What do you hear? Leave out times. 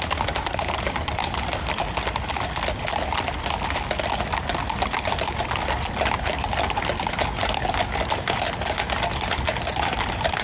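Many horses walking on stone paving, their hooves clip-clopping in a dense, overlapping patter.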